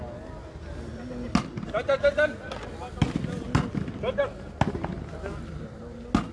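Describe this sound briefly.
A volleyball being struck by players' hands and arms during a rally: about a dozen sharp slaps at uneven intervals, with players' short shouts between the hits.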